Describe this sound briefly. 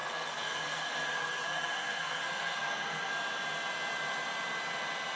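Heat gun running steadily, a rush of blowing air with a high steady whine, as it shrinks heat-shrink tubing over a coax feed line's ferrite-bead choke.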